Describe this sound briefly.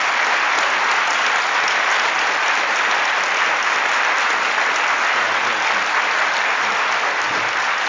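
Audience applauding.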